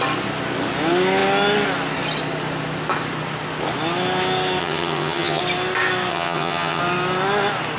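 A small engine revving up twice: briefly about a second in, then held at a steady high pitch for about four seconds before dropping off. A steady low hum runs underneath, with birds chirping.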